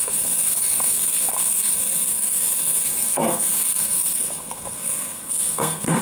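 Handheld whiteboard eraser wiping across a whiteboard, a steady scrubbing for the first four seconds or so. A sharp knock comes about three and a half seconds in, and two more near the end, the last the loudest.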